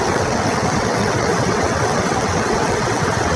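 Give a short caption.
Water rushing steadily out through the breach of a burst dam: an even, unbroken rush of noise with no separate events.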